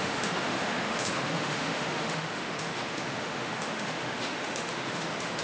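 Steady rain falling, an even hiss with single drops ticking sharply here and there.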